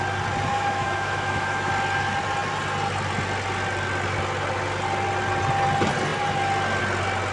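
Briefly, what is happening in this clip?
Massey Ferguson tractor's diesel engine running steadily under load as it pulls a heavily loaded trolley through soft sand, with a steady whine above the engine note and a few sharp knocks.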